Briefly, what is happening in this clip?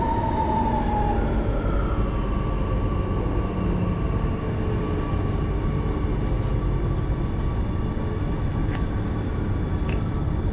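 Singapore MRT train heard from inside the carriage: a steady rumble of wheels on rail, with the electric drive's whine falling in pitch as the train slows into the next station.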